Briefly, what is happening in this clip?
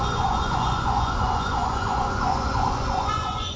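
City road traffic noise.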